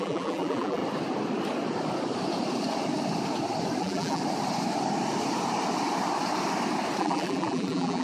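Ocean surf breaking and washing up a sandy beach: a steady rushing noise that holds level throughout.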